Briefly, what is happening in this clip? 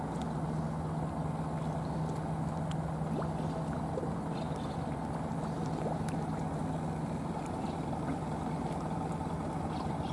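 A steady engine drone.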